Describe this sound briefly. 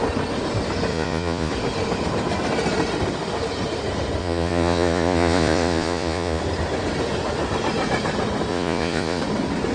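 A freight train's cars rolling past at close range: a steady rumble of steel wheels on the rails with rapid clickety-clack over the rail joints.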